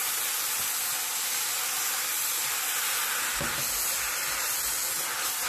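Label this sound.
stir-fry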